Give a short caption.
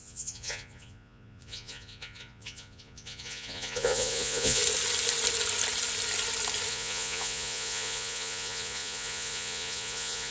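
Sliced onions in hot oil in a steel pot.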